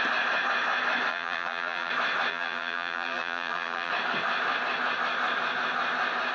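Model freight train running past on the layout: a steady whir of the cars' wheels rolling on the track, easing off slightly as it goes by.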